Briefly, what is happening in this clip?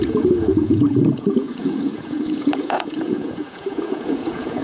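Water heard underwater around the camera.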